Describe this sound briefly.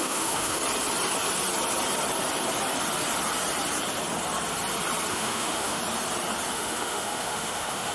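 LMS Black Five steam locomotives hissing steam at the platform.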